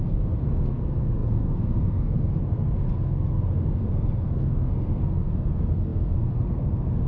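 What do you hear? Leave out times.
Cabin sound of a Mazda 5's 2.0-litre four-cylinder petrol engine and tyres on the road at a steady cruise.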